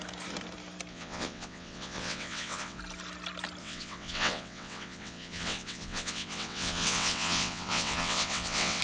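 Water poured out of a plastic fish-shipping bag into a plastic bucket, splashing and trickling, with the bag being handled.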